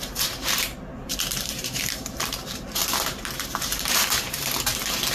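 Small plastic sachets of diamond-painting drills crinkling and rustling as they are handled and sorted, in uneven bursts that are busiest in the second half.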